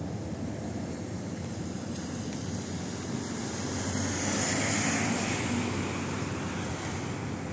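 Steady rushing noise of rain and fast-flowing floodwater, with a louder hiss that swells and fades about four to five seconds in.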